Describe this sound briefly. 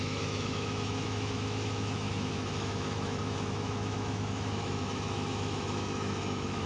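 Wheat thresher running steadily while sheaves of wheat are fed in, separating the grain from the chaff, with an even mechanical hum.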